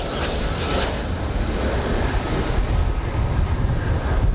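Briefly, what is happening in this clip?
Boeing 757 airliner on landing approach.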